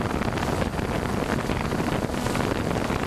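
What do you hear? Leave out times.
DJI Phantom 2 quadcopter's motors and propellers buzzing steadily in flight, heard from on board, with wind rushing over the microphone.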